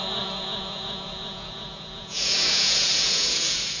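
The echo of the reciter's last sung note dies away through the PA system's reverberation. About two seconds in comes a loud breathy hiss lasting about a second and a half: the reciter drawing a deep breath into the microphone before the next verse.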